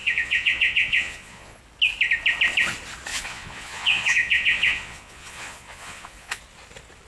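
Three quick runs of high chirping notes, each run of about six to eight notes stepping down slightly in pitch, a second or two apart.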